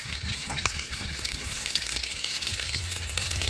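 Chicken thigh skewers and a pan of buttered potatoes sizzling and crackling over the charcoal fire of a kamado grill. A low rumble joins about two and a half seconds in.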